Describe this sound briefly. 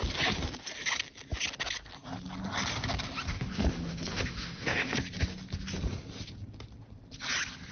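Handling of a CD jewel case and its paper booklet. The booklet's pages rustle and crinkle as they are turned.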